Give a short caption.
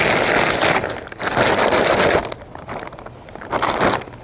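Irregular rustling and crinkling from hands handling plants, potting soil and plastic nursery pots while potting up a garden container, in uneven bursts with short quieter gaps.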